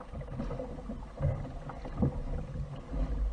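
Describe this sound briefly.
Fishing kayak on the sea: water lapping and sloshing against the plastic hull, with irregular knocks and bumps on the kayak.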